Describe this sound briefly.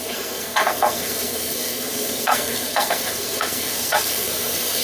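Diced carrots and mushrooms sizzling steadily in an electric skillet. A wooden spoon stirs them, knocking and scraping against the metal pan in two bursts of sharp clicks.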